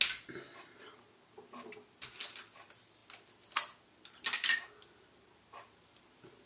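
Hands tousling and fluffing damp hair close to the microphone: irregular rustles and sharp crackles, loudest about a third of half a second in and again around four seconds in.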